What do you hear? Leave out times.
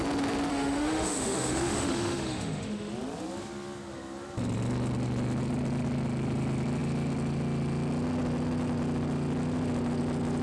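Drag-racing car's engine running at full throttle.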